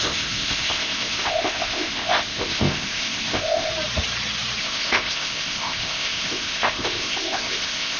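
Sliced vegetables and sausage sizzling in a hot wok, with a few sharp knocks of a wooden spatula against the pan, the loudest about five seconds in.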